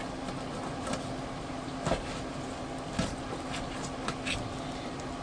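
Scattered light clicks and taps of hands working on a wooden board, with one sharper knock about halfway through.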